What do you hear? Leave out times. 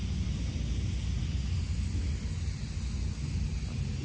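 Steady outdoor background noise: a low rumble with a constant hiss over it, and no distinct events.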